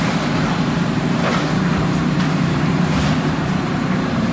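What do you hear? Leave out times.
A steady low motor hum with scattered light clicks and knocks.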